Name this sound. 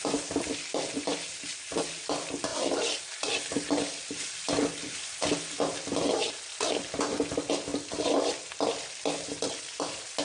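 frying pan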